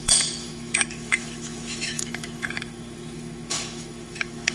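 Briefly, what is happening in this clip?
Small metal clicks, taps and scrapes as carburetor parts are handled and a tight-fitting part is worked into its casting by hand. It goes in hard and won't slip down into place. A few sharp clicks stand out, and a steady low hum runs underneath.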